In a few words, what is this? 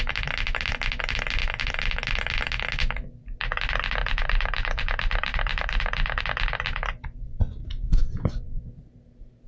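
mechanical keyboard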